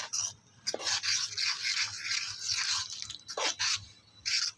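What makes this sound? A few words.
batter stirring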